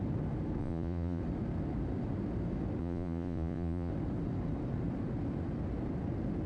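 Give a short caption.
Steady cabin noise inside an Airbus A320neo airliner: a low rumble of airflow and its CFM LEAP-1A turbofan engines as it descends on approach.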